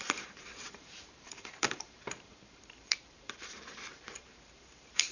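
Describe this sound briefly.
Lace bobbins clicking and clattering against one another in irregular flurries as pairs are crossed and twisted while working bobbin lace, with quieter gaps between.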